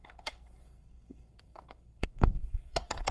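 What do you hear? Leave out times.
Hand screwdriver tightening mounting screws through a plastic Sensus SmartPoint meter radio into a gas meter: a run of small clicks and scrapes.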